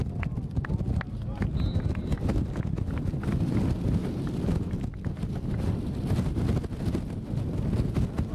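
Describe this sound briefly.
Outdoor youth football match sound.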